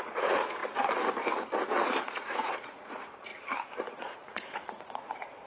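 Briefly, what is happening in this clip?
Close-miked crunching of powder-coated shaved ice being chewed in big bites.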